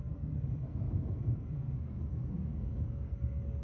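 Steady low rumble of a Shinkansen bullet train in motion, heard from inside the passenger car, with a faint steady hum above it.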